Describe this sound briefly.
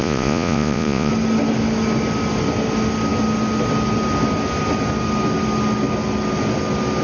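Loud running noise of a Meitetsu 6000 series electric train in motion: a steady din of wheels on rail under a humming whine from the traction motors and gears.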